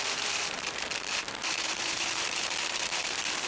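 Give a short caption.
Motorcycle engine running at road speed, its note breaking off and picking up again several times, under a heavy rush of wind over the on-board camera's microphone. The camera's recording level was set too high, so the sound is harsh and overloaded.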